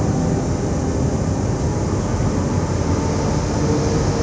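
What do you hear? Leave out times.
Steady hum and whir of a stationary SNCF Z 20500-series (Z2N) double-deck electric multiple unit standing at a platform, with a few faint tones that drift slowly in pitch.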